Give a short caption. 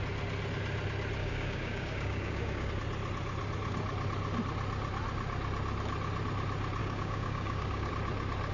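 A wooden fishing boat's engine running steadily as the boat moves through calm sea, with the wash of water along the hull.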